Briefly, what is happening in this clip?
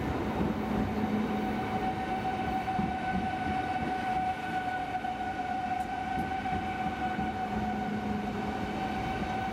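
Eurostar high-speed electric train moving slowly alongside the platform, its electrical equipment giving a steady high-pitched whine over a low rumble.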